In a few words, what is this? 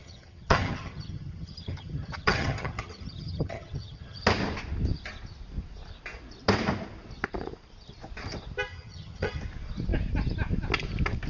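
sledgehammer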